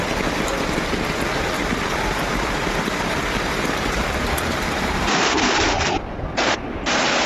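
Steady noise of a heavy storm downpour and rushing floodwater. From about five seconds in it turns louder and harsher, with two short dropouts.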